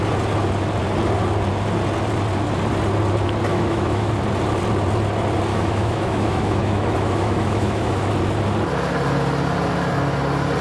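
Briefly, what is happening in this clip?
Soap plodder's electric motor and screw running steadily as it extrudes soap noodles through a mesh screen.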